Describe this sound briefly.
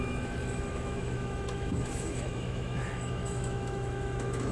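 Flatbed tow truck's engine and bed hydraulics running steadily as a steady hum made of several held tones while a car sits loaded on the bed.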